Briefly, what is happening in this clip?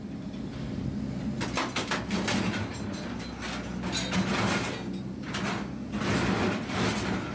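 Excavator's diesel engine running steadily under hydraulic load while its shear attachment crunches through roo bars, with repeated metal clanks and clatter as cut pieces fall into a steel skip bin.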